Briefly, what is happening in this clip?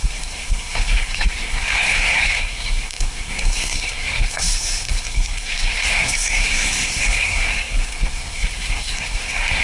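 Shimano Stradic spinning reel being cranked to retrieve a lure, its whirring coming and going in spells, over a constant low rumble.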